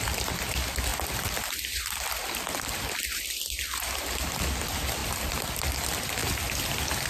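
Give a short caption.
Light rain falling on dry leaf litter: a steady hiss with scattered sharp ticks of single drops at irregular moments.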